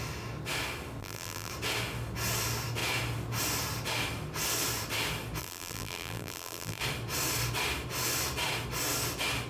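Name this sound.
breathing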